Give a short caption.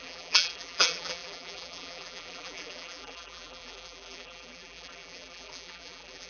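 Chicken breasts sizzling steadily as they fry in a skillet.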